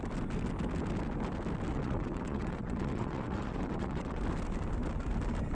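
Loud wind rushing and buffeting on the microphone of a phone held at a car window while the car drives along, with road and engine noise underneath.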